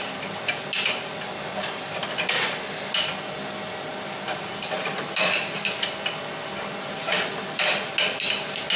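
Steel wrenches clicking and clinking on a refrigerant line coupling as it is tightened with two wrenches: scattered sharp metallic clicks, the loudest about two and a half seconds in. Tightening the coupling, which was only hand-tight, is the cure for it icing up.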